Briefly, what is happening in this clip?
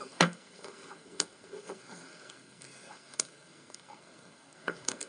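Wooden pencils and rubber bands being handled and wound together by hand: irregular small clicks and taps over a light rustle.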